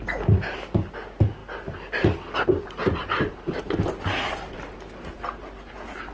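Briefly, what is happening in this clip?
Two bull terriers play-wrestling, breathing hard, with irregular short bumps and thumps as they tussle.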